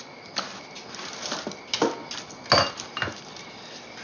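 A few separate clinks and knocks of dishes and food containers being taken out of a wicker basket and set on a table, with light rustling between them.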